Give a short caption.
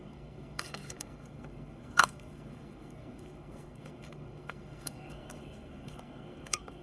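Olympus Pen EE film camera's metal back and base cover being fitted back onto the body by hand: sharp metal clicks and taps at uneven intervals, some in quick pairs, over a faint steady low hum.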